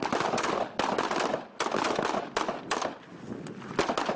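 M16 service rifle fire: many sharp shots in quick, irregular succession, some louder than others, echoing off the range.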